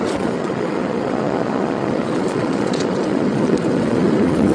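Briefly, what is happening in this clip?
Seawater washing over shore rocks the whole time.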